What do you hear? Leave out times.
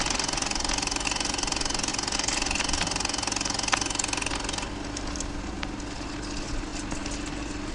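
Film projector running.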